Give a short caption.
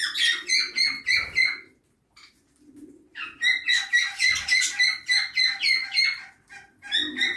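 A flock of budgerigars chattering and chirping, in bouts with runs of fast repeated chirps and short pauses between them.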